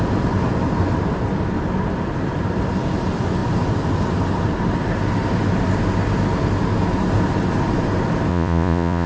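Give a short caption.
Steady road and engine noise inside a moving car's cabin, with the tyres running on wet asphalt and a thin steady tone underneath.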